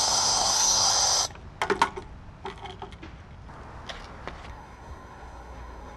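Compressed air hissing hard out of the fill hose of a Vevor high-pressure (4500 PSI) air compressor as the line is vented, for nearly two seconds, then cutting off abruptly. A few sharp clicks and knocks of the metal fittings being handled follow.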